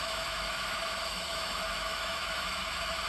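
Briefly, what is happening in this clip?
Steady wind rush and engine drone of a Socata TB10 Tobago single-engine light aircraft on final approach, heard at the wing tip.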